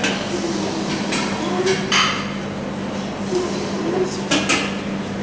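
Clinks and clatter of metal chafing-dish lids and serving utensils at a buffet counter, a handful of sharp knocks spread through, over a steady low hum and faint background chatter.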